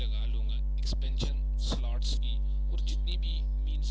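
Loud, steady mains hum in the recording: a 50 Hz electrical buzz with a ladder of overtones, typical of a microphone or sound card picking up electrical interference.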